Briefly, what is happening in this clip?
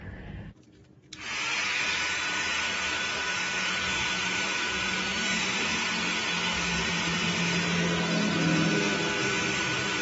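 Handheld Parkside electric heat gun running, a steady blowing hiss of its fan and hot air.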